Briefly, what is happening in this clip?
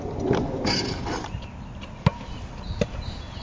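Basketball dribbled on an outdoor asphalt court.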